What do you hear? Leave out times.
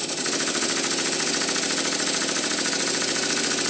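Stuart Triple model triple-expansion steam engine running: a fast, rhythmic exhaust beat over a steady hiss.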